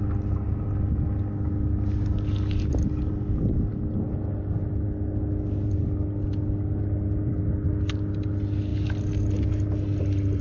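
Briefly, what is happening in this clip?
A motor running steadily with a low rumble.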